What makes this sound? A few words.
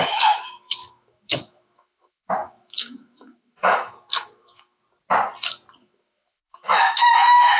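rooster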